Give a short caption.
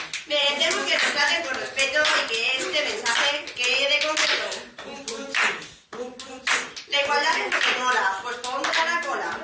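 Several people clapping their hands to a steady beat, with voices rapping over the claps.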